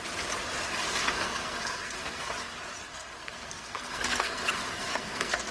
metal fence at Avebury stone circle crossing
contact mics attached to a wire fence in Avebury catching wind and grass sounds.